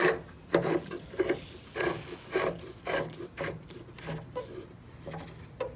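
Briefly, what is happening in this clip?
The knurled metal lid of a critical point dryer's chamber being screwed shut by hand.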